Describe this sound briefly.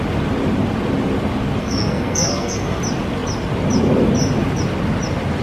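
Common kingfisher calling.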